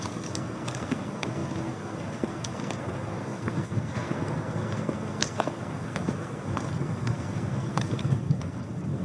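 Slow, careful footsteps in 10-inch-heel platform boots (Pleaser Beyond-2020) on a concrete car park, the heels clicking sharply on the pavement, over a steady low background rumble.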